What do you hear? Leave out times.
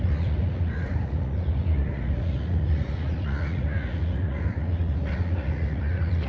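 Crows cawing again and again.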